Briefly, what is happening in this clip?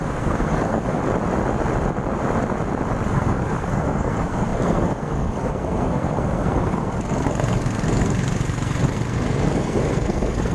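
Motorcycle engine running while riding along a road, with heavy wind rumble on the microphone.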